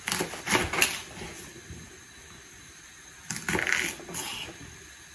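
Chef's knife cutting through a raw artichoke against a wooden cutting board, in two bursts of short cuts: one about half a second in and another about three and a half seconds in.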